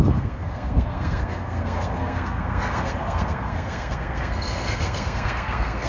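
Outdoor ambience dominated by a steady low rumble, typical of wind on the microphone.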